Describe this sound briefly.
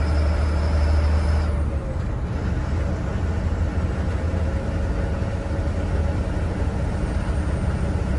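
Diesel engine of a KSRTC Sarige bus running on the road, heard from inside, a low hum with a whine that climbs in pitch as the bus gathers speed.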